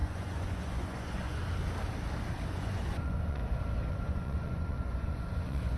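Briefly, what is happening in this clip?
Steady low hum of a sailing yacht's inboard engine while motoring, with wind noise on the microphone.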